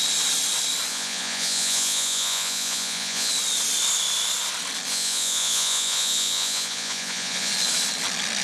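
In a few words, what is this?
angle grinder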